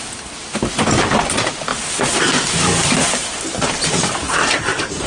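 Scattered light clicks and rattles of dry dog food being handled and put out, with one louder rustle about five seconds in.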